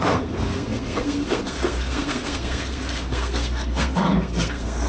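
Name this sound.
heat gun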